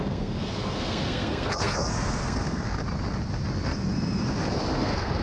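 Steady, loud rush of freefall wind buffeting a skydiver's camera microphone.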